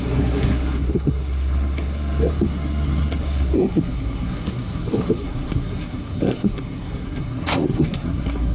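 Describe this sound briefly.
Inside a car driving through heavy rain: steady engine and tyre rumble on the wet road, with rain on the car.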